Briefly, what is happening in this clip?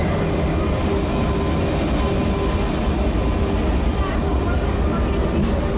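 Double-deck electric commuter train pulling out of an underground station, its steady running noise filling the platform.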